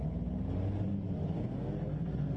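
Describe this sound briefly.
Several demolition-derby compact cars' engines revving at once, their pitches rising and falling over one another as the cars ram each other.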